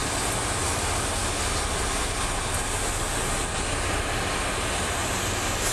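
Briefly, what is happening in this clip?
Ship's engine running steadily: a low drone under a broad, even rush of noise.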